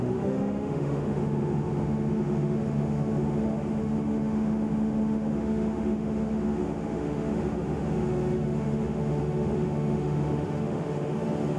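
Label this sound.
airplane engine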